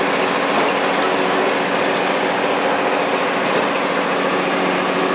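A converted fire truck's engine running as it drives along a track, heard from inside the cab: a steady drone over road noise.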